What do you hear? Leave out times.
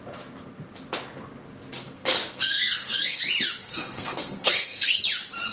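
Rubber squeaky toy squeezed repeatedly in a dog's mouth.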